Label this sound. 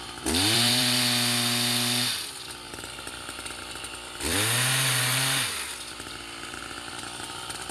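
olive shaker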